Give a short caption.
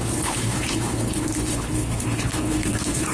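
Water trickling and splashing off a cast net as it is hauled out of a pond, with many small clicks and taps, over a steady low hum.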